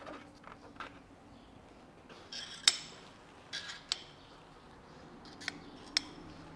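Metal clinks and taps as a metal measuring plate and spacer sleeves are fitted over a cylinder's head studs on an air-cooled VW engine case: about five sharp clinks, the loudest about three seconds in.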